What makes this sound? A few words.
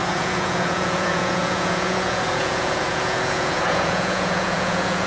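crane engine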